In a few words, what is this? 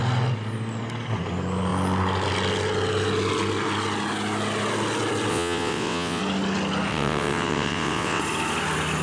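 semi truck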